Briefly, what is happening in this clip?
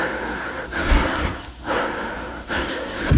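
A person breathing heavily close to the microphone, a series of long breaths in and out.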